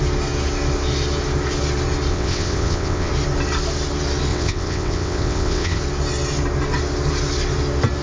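Water spraying from a sink's pull-out sprayer onto a plastic condenser fan blade being washed in a utility sink, a steady splashing hiss with light knocks as the blade is handled. A steady low machine hum runs underneath.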